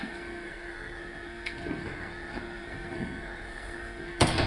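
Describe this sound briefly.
Two hammer blows on a steel rod clamped in a bench vise, the first sharp and loud with a brief ring.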